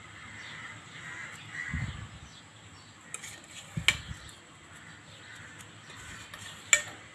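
A crow cawing faintly in the background, with two soft thumps about one and a half and three and a half seconds in and a sharp click near the end.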